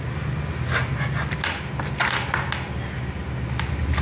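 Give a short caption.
Kitchen knife chopping a vadukappuli lemon into small pieces on a plastic cutting board.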